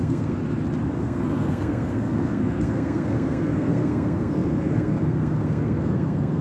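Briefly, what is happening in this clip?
City street traffic: a steady rumble of engines and tyre noise from cars on the road.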